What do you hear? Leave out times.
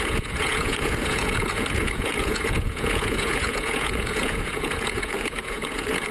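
Mountain bike rolling fast down a loose gravel track: a steady rush of wind and tyre noise over stones, with the bike's frame and parts rattling over the bumps.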